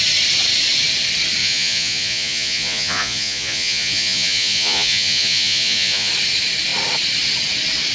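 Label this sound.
insects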